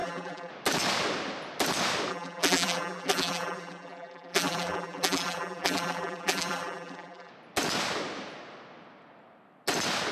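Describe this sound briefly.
HM Defense HM15 Commander MB5 AR-15 rifle fired in rapid semi-automatic strings.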